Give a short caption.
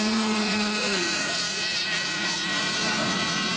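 Small engines of radio-controlled racing boats running at full throttle, several at once, a steady high-pitched whine.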